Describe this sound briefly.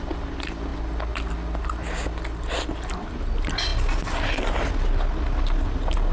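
Close-miked eating by hand: wet chewing and lip smacks, with sticky squelches of fingers mixing rice and chicken gravy, as irregular clicks and a few louder smacks over a steady low hum.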